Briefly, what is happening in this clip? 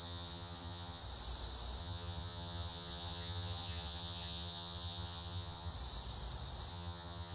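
Chorus of Brood X periodical cicadas in the trees.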